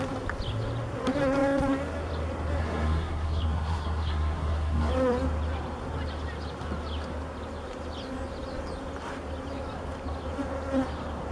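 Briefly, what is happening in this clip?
Honeybees buzzing in and around an open hive.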